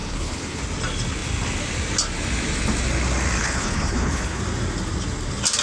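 Crawler excavator's diesel engine running steadily, a low rumble under a wide hiss, with a short sharp click about one and a half seconds in and a louder knock near the end.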